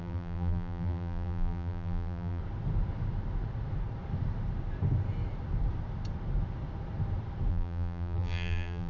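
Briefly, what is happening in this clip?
Car road noise at interstate speed: a steady tyre-and-wind rumble, heaviest in the low end.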